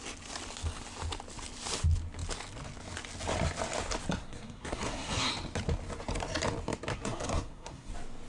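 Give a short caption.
Clear plastic wrap crinkling and tearing as it is peeled off a baseball by hand.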